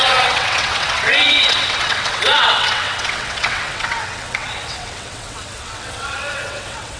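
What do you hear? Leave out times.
Sound of a live badminton match in a crowded indoor arena: short, rising shouts and squeaks over the crowd's noise, with a few sharp clicks.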